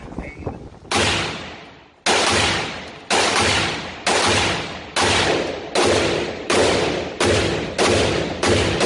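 Century Arms Micro Draco AK pistol (7.62×39 mm) fired in single shots, about ten of them, starting about a second in. They come roughly a second apart at first and quicken toward the end, each shot ringing out in the echo of an indoor range.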